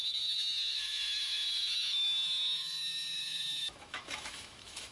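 Metal-cutting saw screeching through a metal grate shelf: a loud, high, steady squeal for about four seconds that jumps in pitch about halfway and then cuts off, followed by a few short knocks.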